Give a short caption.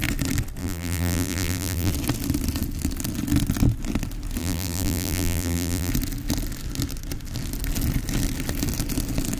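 Hair curlers rubbed and handled close to the microphone: a continuous dense scratchy crackle.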